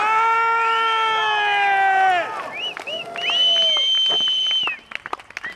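Friends yelling and cheering for a landed skateboard trick. A long drawn-out shout lasts about two and a half seconds, and a second, higher shout follows about a second later. The sound cuts off abruptly at the end.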